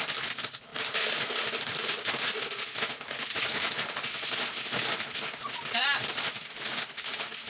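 Dry dog kibble rattling and pouring as it is scooped from a large bag into a hard plastic container, a dense crackling clatter of many small pellets. A brief wavering high-pitched squeal cuts in about six seconds in.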